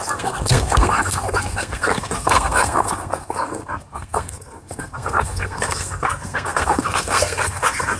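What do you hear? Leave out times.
A German Shorthaired Pointer, a husky and a pit bull play-fighting at close range: panting and play growls mixed with short, irregular sharp noises, as paws scuffle in the dirt.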